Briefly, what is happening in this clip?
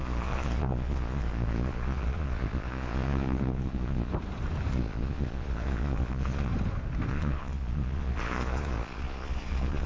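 Wind rushing over the camera microphone and mountain bike tyres rolling over a dry dirt trail during a fast descent, with the bike rattling and knocking over bumps.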